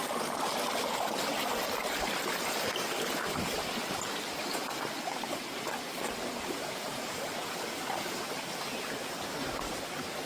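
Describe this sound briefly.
Stream water running and trickling over rocks.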